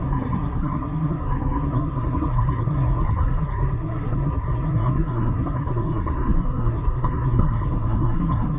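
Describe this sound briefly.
Engine of a motorized bangka outrigger boat running steadily underway, a continuous drone with a fast, even low chug.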